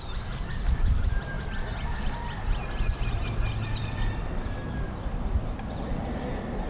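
Small birds chirping in quick runs of short notes, over a low irregular rumble of wind on the microphone.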